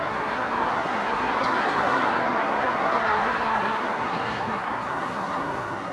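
City street traffic noise: a steady rush that swells between about one and four seconds in, then fades, as a vehicle passes.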